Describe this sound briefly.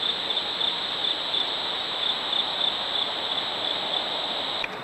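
Insects chirping in a steady, rapid pulsing rhythm, high-pitched.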